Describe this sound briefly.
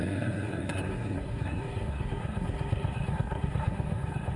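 Suzuki Boulevard C90T cruiser's V-twin engine running steadily at road speed.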